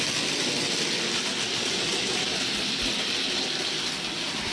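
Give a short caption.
Electric model train running on model railway track with its coaches.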